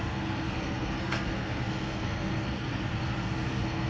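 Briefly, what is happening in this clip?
Inside the cabin of a jet airliner taxiing slowly to the gate: a steady low drone of engines and cabin air, with a few held low tones and no change in level.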